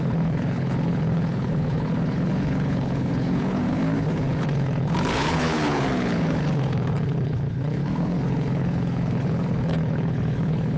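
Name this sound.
motorcycle engine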